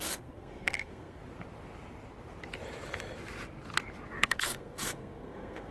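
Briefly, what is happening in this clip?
Aerosol can of Plasti Dip rubber coating sprayed in short bursts.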